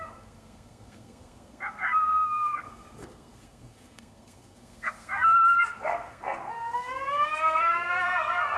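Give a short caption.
Coyotes howling. A few single drawn-out howls rise and fall first.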